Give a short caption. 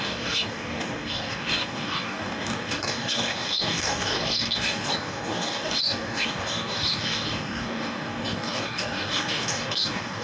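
Zebra finches calling with short, high chirps at irregular intervals, several in quick succession at times, mixed with the flutter of wings as birds flit about the cage.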